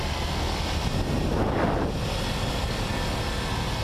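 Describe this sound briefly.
Motorcycle engine running steadily while riding, its pitch drifting a little with the throttle, with wind rushing over the microphone.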